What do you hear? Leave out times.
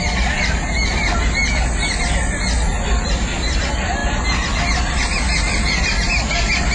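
Many birds chirping at once, their short high calls overlapping continuously.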